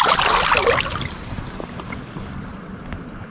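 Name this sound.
water splash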